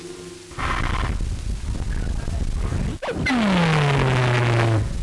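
Ship's funnel-mounted steam whistle blowing over a rushing hiss. About three seconds in, a deep blast sounds and slides down in pitch for about a second and a half before cutting off.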